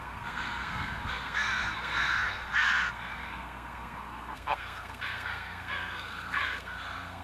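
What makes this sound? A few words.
goose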